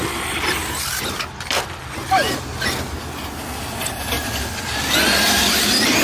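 Electric RC truck driving on concrete: a motor whine that rises and falls with the throttle over tyre noise, loudest in a burst of acceleration near the end. Sharp knocks about one and a half seconds in and shortly before the end.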